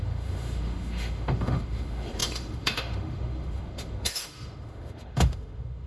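Scattered sharp clinks and knocks of tools at a wood-fired bread oven, about seven in all, over a steady low rumble.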